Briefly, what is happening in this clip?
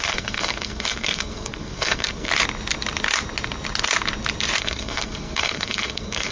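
Plastic 3x3 Rubik's Cube being turned quickly by hand: quick, irregular clicking and clacking of the layers.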